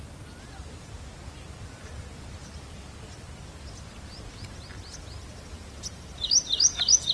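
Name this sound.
bird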